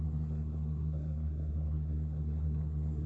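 Semi-truck's diesel engine and tyres at steady highway cruise, heard inside the cab: an even, unchanging low drone.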